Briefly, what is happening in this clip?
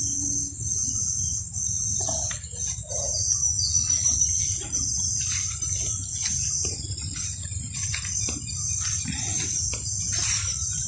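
Insects trilling in a high, steady chorus that pulses on and off.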